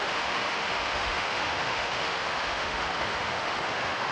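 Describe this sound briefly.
Floodwater from the overflowing Kwisa river rushing through a town street.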